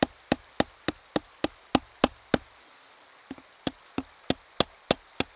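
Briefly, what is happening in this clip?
Hand hammer striking hot mild steel held in tongs on an anvil while forging a belt buckle.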